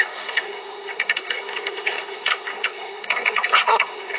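Small irregular clicks and ticks of vise grips pressing screen spline into a window screen frame, with a short falling squeak near the end.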